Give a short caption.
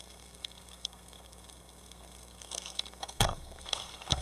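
Underwater sound picked up through a camera housing.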